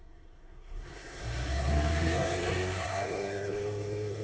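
Common-rail diesel engine revved up from idle about a second in and held at around 3000 rpm, then slowly easing. This is the third of three revs in an injector back-leak test.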